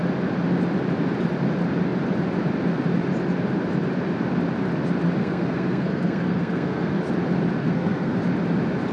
Sound effects > Vehicles
Spanish High Speed Train (AVE) running at 300 km/h (186,41 mph) entering and exiting a couple of tunnels on a trip between Madrid and Valencia. Recorded with the Tascam PCM Recorder app on an Iphone 5, no further processing. Geolocation is aprox.